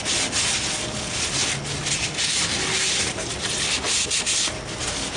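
A rag rubbed back and forth over a greased roller rocker arm clamped in a bench vise, wiping off excess grease: a run of irregular scrubbing strokes of uneven length.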